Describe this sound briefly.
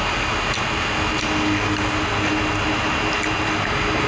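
Chopsticks clicking faintly and unevenly against each other and the bowl while picking up noodles, over a steady background hiss.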